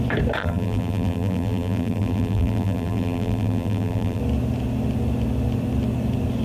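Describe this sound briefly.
A steady low mechanical hum.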